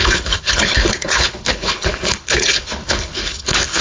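Gloved hands mixing and pressing raw ground-meat loaf mixture in a loaf pan: soft, irregular pats and squishes, a few each second.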